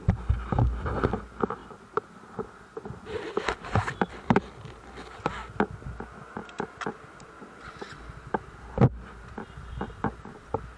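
Handling noise from a phone being moved and fitted near a motorcycle's handlebar: a string of irregular clicks, knocks and rubs over a steady buzzing hum.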